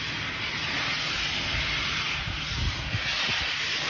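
Steam locomotive 73082 Camelot, a BR Standard Class 5 4-6-0, working with a steady rushing hiss of steam. A few low chuffs come through about two and a half to three seconds in.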